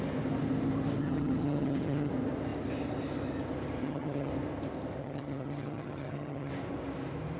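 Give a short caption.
Mercedes-Benz Citaro G C2 articulated bus idling at a standstill.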